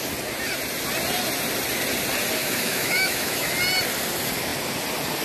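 Waterfall and mountain stream rushing as a steady wash of noise, with a few short high calls in the background around one, three and three and a half seconds in.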